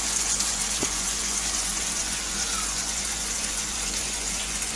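Thin strips of beef sizzling steadily in hot oil in a nonstick frying pan, with a faint click about a second in.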